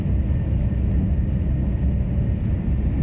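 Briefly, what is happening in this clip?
Steady rumble of a Thalys high-speed TGV heard from inside the passenger car while running at speed, with a faint high whine and scattered light ticks over the low, even roar of wheels and air.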